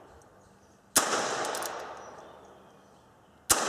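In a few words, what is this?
gunshot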